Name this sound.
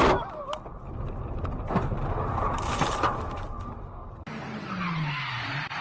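car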